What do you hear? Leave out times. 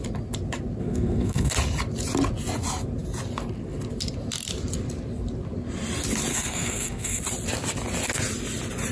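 Cardboard packaging being opened: tearing, with scattered sharp taps and knocks as it is handled.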